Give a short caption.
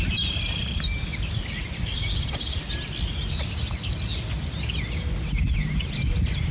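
Several birds chirping and trilling in the open, with short calls scattered throughout over a faint low rumble.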